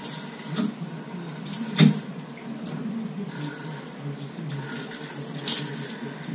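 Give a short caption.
A shower head running, its water spraying steadily onto the tile and shower floor, with a few sharp knocks.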